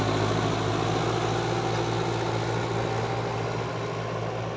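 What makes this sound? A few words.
tractor engine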